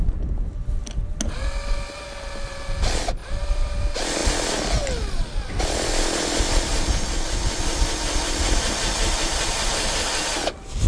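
Cordless drill-driver screwing a piece of metal gutter onto a corrugated galvanized steel roof sheet: a few short whining runs of the motor, one dying away in pitch, then a longer, noisier run of about five seconds that stops near the end. Wind rumbles on the microphone throughout.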